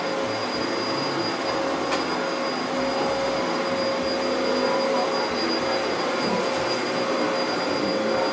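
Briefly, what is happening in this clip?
Upright vacuum cleaner running steadily as it is pushed over carpet, its motor noise carrying a constant whine.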